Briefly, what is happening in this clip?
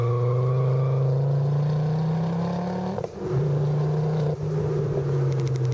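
Ford Focus RS with a Milltek aftermarket exhaust driven hard: the engine and exhaust note climbs with the revs and drops sharply at each upshift, several times over, with a slower fall and long climb in between.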